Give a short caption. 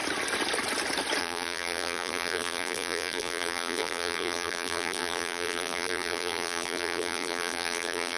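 Spring water running off moss in thin streams and splashing onto wet stones in a shallow pool, a steady trickling and splashing.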